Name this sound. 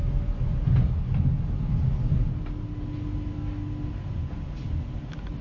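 train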